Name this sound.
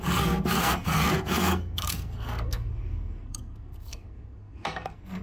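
hand saw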